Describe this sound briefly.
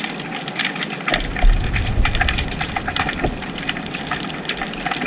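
Underwater ambience picked up by a submerged action camera: a steady crackle of many irregular, sharp little clicks.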